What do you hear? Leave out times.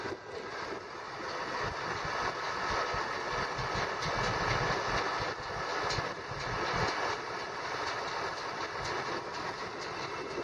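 International DT466 diesel engine of a dump truck running steadily while the hydraulic hoist raises the dump bed.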